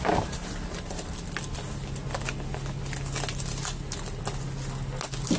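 Plastic and foam packaging crinkling and rustling as it is handled by hand in a cardboard box, with many scattered small crackles and a sharper snap about five seconds in.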